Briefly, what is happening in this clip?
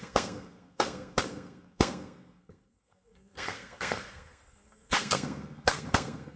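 Handgun shots fired rapidly, mostly in quick pairs, each with a short echo.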